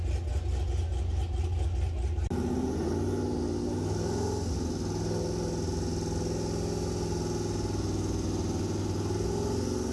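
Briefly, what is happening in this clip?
Square-body Chevy pickup's engine on a hub dyno: idling.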